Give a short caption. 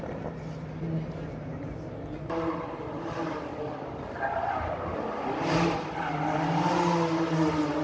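Drift car engines revving hard, their pitch rising and falling again and again, with tyres squealing as the cars slide through the course.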